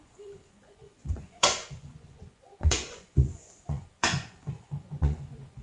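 Hockey stick clacking against a ball and the floor during stickhandling: four sharp clacks spaced a second or more apart, with softer dull thumps in between.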